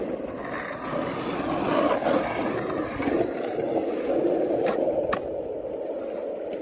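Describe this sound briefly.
Skateboard wheels rolling over pavement with a steady rumble, broken about a dozen times by sharp clacks of the board popping and landing.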